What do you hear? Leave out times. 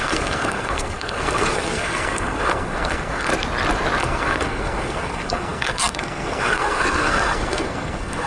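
Spinning reel being cranked in short spells, with small waves lapping at the shoreline and scattered sharp clicks from handling the rod and reel.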